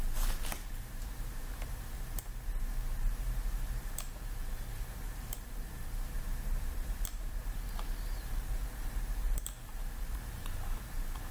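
Computer mouse clicking, about eight sharp clicks spaced a second or two apart, some in quick pairs, over a steady low hum.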